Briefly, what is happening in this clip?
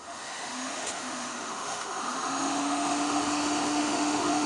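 Heat gun switched on.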